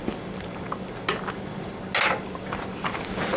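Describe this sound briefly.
Scattered light clicks and knocks of small objects being handled on a workbench, about half a dozen.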